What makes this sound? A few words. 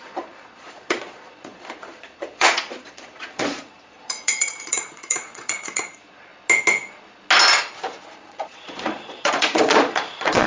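spoon and mug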